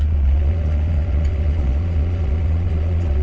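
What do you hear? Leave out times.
Hydraulic excavator's diesel engine running steadily under load, heard from inside the cab, with a whine that rises and falls in pitch as the boom and bucket work.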